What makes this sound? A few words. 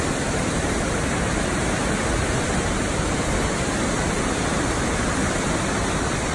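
rushing noise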